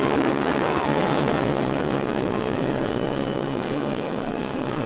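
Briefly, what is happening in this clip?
A roller coaster train running along its wooden track.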